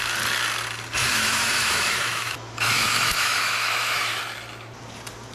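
Cordless reciprocating saw cutting through a deer's ribs where they join the spine, running in three bursts with short breaks between them and stopping about four and a half seconds in.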